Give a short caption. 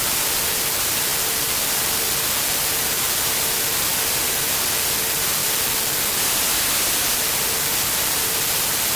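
Loud, steady static hiss like white noise.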